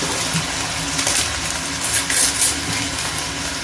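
Minced pork frying faintly in a pan, a steady low hiss, with a few short papery rustles of a spice sachet being handled, about a second in and twice more past the middle.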